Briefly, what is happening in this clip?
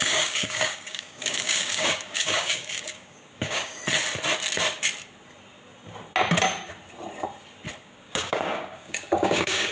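Dry rice grains rattling and hissing as they are poured from a drinking glass into a large glass storage jar, among clinks and knocks of glass on glass.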